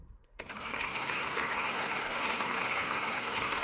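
Applause from a group clapping, starting abruptly about half a second in and carrying on steadily, then beginning to fade near the end.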